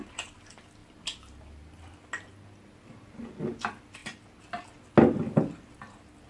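Close-up eating sounds: scattered clicks of a fork on a ceramic plate, wet squishing of fingers in thick ogbono soup, and chewing. The loudest burst comes about five seconds in.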